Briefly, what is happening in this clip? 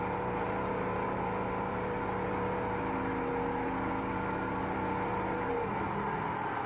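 High-pressure sewer jetting machine running steadily, its engine and pump driving water through the jetting hose into a drain line.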